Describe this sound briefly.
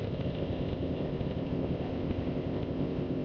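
Harley-Davidson V-twin motorcycle engine running under way, its revs rising and falling through the bends, with a heavy low rumble.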